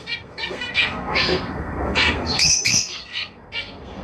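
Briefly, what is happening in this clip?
Lovebirds calling: clusters of rapid, sharp, high chirps and squeaks.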